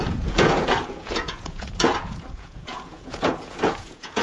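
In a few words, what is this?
knocking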